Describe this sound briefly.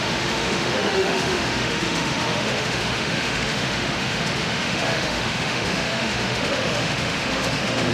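A model freight train of coal hopper cars rolling steadily past on its track, under the steady murmur of a crowd talking in a large exhibition hall.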